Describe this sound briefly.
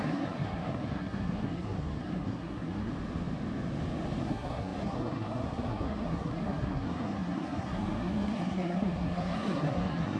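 Ocean surf breaking steadily on the shore, mixed with wind buffeting the microphone.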